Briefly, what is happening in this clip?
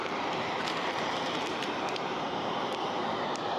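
Electric heat gun blowing a steady stream of hot air onto old laminate to soften its glue so it can be peeled off, with scattered light ticks.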